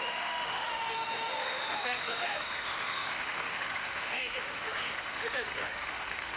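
Studio audience applauding and cheering, with scattered voices calling out over it.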